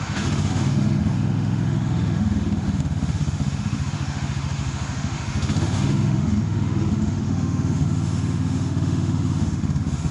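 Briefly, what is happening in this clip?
Small gasoline engine running a homemade bandsaw mill, its speed stepping up and down a few times as the throttle is worked.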